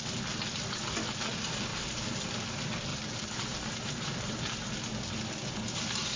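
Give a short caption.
Flat dumplings (napjak mandu) frying in oil in a nonstick pan.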